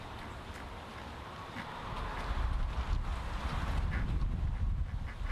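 Wind buffeting a handheld camera's microphone, a ragged low rumble that grows louder about two seconds in.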